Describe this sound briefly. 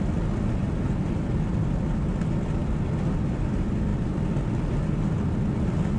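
Steady low rumble of a car cruising on a paved road, heard inside the cabin: tyre and engine noise at an even speed, with no changes.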